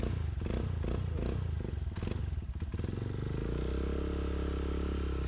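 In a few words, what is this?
motorcycle engine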